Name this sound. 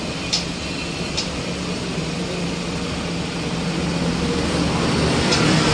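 background hum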